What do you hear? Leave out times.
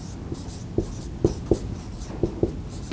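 Dry-erase marker writing on a whiteboard: an uneven run of faint, short taps and strokes as the letters are formed.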